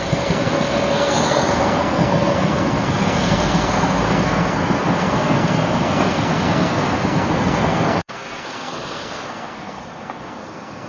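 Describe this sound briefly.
London Underground C or D Stock train approaching on the District line tracks: steady running rumble growing louder as it nears, with a faint whine rising slightly in pitch.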